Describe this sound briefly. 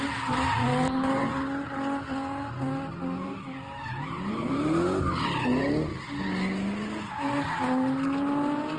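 Car engines revving up and down over and over while tires screech and skid in donuts and drifts.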